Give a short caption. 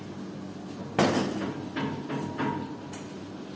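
Metal kitchenware knocked down onto a stainless steel worktop.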